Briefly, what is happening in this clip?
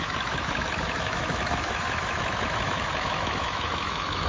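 Navistar International T444E 7.3-litre V8 turbo diesel idling steadily.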